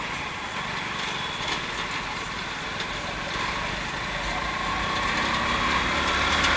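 Street traffic heard from a moving vehicle: engines running and tyres on the road, a steady noise that grows a little louder in the last few seconds.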